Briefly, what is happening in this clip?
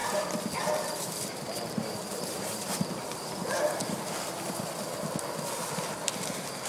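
Hoofbeats of a horse and her foal trotting and cantering loose on soft dirt: dull, irregular thuds.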